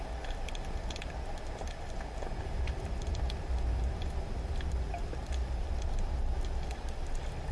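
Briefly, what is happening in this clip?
Underwater ambience: a steady low rumble of water movement, with many scattered sharp clicks and crackles.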